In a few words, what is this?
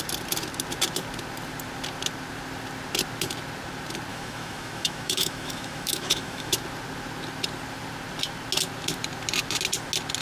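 nut driver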